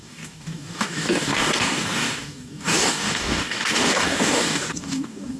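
Handling noises from an angler moving by the ice hole: clothing rustling and small knocks, in a few bursts about a second apart.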